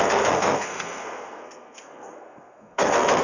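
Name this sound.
machine gun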